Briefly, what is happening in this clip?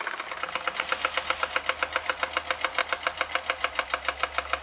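Small model steam engine with an oscillating cylinder running on steam: its exhaust puffs and clicks in a fast, even beat.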